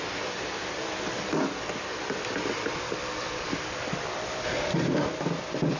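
Scattered clicks, taps and creaks of a plastic headlight housing and lens being worked with a pry tool, loudest in a cluster about five seconds in. A steady low hum runs underneath.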